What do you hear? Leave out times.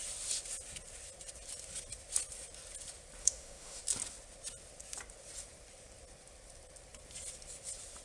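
Gloved hands working a small plastic wire clip and wiring loose under the hood: scattered faint clicks and rustles over a low steady hum.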